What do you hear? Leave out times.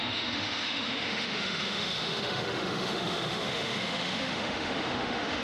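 Twin-engine jet airliner on landing approach passing low overhead.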